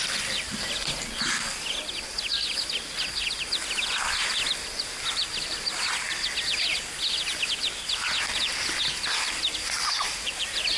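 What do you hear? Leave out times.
Brood of Muscovy ducklings peeping: a faint, continual stream of short, high chirps from many chicks at once.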